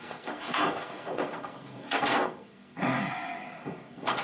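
Toilet stall door and its lock being handled: two sharp knocks about a second and a half apart, then a short rustle and a few quick clicks of the latch near the end.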